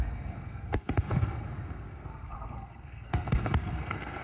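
Fireworks shells bursting: a quick run of three sharp bangs about half a second in, and another run of three about three seconds in.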